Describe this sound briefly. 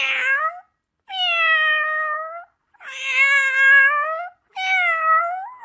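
Domestic cat meowing over and over.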